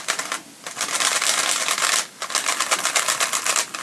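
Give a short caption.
GAN 356 X 3x3 speed cube being turned, making quick runs of plastic clacks with short pauses between them. Its owner still finds it slow to turn.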